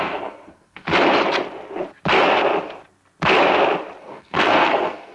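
Five gunshots about a second apart, each ending in a short echoing tail.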